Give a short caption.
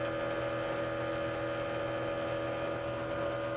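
Motor-driven generator set running steadily under a load of light bulbs, a loud even hum made of several steady tones.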